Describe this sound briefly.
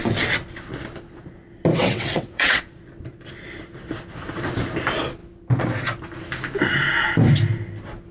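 Handling noises: clothing rustling and small objects being picked up from a desk and moved, in several separate bursts of rustling and knocking.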